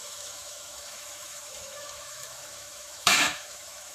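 Chopped onions frying in oil in a kadai, a steady sizzle as ground tomato puree is poured in. A short loud noise a little over three seconds in.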